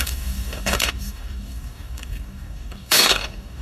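Spring-loaded automatic center punch firing against a steel bracket tab: a sharp metallic click about three seconds in, with a lighter click near the end and small metal handling clinks before it.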